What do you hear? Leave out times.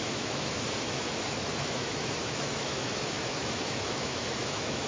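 Rushing water from a waterfall and its river: a steady, unbroken roar with no change.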